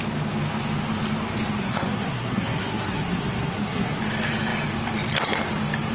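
Steady low machine drone of workshop equipment, with a few light taps and scrapes as cut wooden parts are handled on the router bed.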